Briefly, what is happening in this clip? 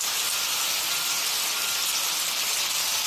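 Steady rain sound.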